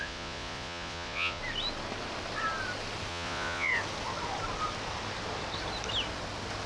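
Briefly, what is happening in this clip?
Pied butcherbird singing a string of short, clear whistled notes and slides, spaced out with gaps between phrases, over a steady hiss of rain.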